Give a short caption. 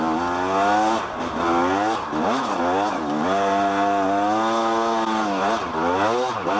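Two-stroke KTM EXC dirt bike engine riding a trail, its pitch repeatedly rising and falling back as the throttle is opened and closed and it shifts gear.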